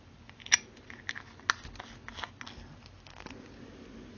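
Small plastic jars of nail glitter clicking and tapping as they are handled and set down: a few scattered light clicks, with a sharper click near the end.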